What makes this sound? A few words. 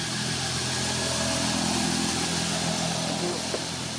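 vehicle engine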